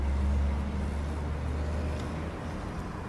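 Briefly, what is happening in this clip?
Steady low rumble of road traffic.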